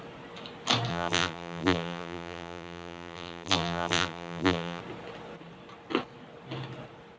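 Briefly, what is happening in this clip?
Close-up crunching of crispy pork belly (liempo) skin being bitten and chewed, in irregular crackly bursts that come in clusters.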